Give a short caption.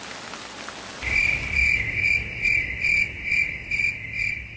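Cricket-like insect chirping.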